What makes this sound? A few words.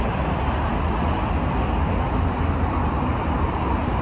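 traffic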